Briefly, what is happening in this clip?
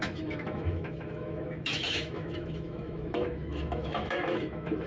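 Metal spoon clinking and scraping against a steel kadai of curry.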